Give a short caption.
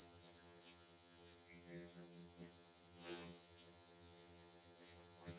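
Steady, high-pitched insect drone, unbroken throughout.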